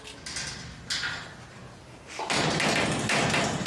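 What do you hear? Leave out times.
Several kennelled German pointing dogs barking and whining, mixed with thumps and taps of dogs jumping against the wire-mesh kennel doors.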